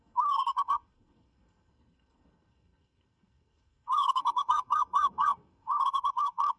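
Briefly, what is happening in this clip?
Zebra dove calling.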